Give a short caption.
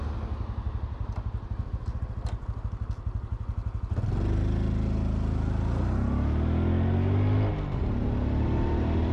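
Honda Super Cub C125's single-cylinder four-stroke engine running while riding.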